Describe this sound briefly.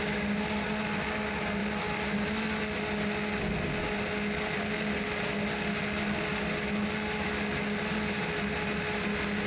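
Countertop blender running steadily at an even pitch, pureeing cranberries, raisins and water into a thick wine must.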